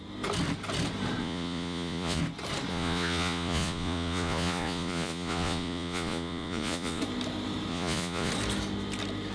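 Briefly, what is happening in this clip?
Industrial sewing machines running.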